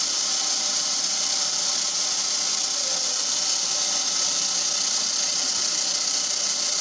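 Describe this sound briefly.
Steady, even hiss with a low mechanical hum beneath it, without clatter or rhythm: an incense-stick making machine's motor running while the machine is not extruding.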